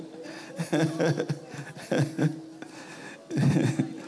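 A man chuckling softly into a microphone in a few short bursts with pauses between them, over a faint steady low tone.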